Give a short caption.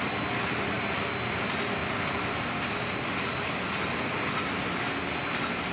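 Filled pillow snack production line machinery running: a steady mechanical noise with a constant high whine.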